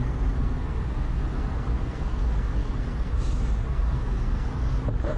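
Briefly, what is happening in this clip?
Steady road and engine rumble inside a moving car's cabin, loud and unchanging throughout.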